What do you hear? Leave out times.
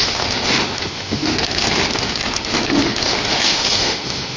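Gift wrapping paper crinkling and tearing as it is pulled off a wrapped box by hand, in many short, irregular rustles and rips.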